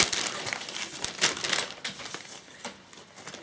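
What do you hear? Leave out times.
Clear plastic bags of model-kit parts crinkling and rustling as they are handled and sorted by hand, a dense run of crackles and small clicks.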